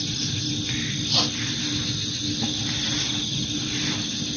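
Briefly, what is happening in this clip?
Crickets and other night insects chirring steadily.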